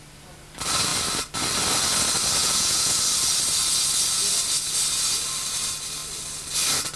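Spark gap of the Emdrive's microwave generator firing continuously, a loud even noise. It starts about half a second in, cuts out for a moment, then runs steadily for about five seconds before stopping.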